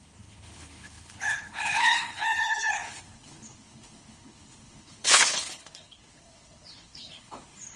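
A rooster crowing once, a call about a second and a half long starting about one and a half seconds in. About five seconds in there is a short, loud rush of noise.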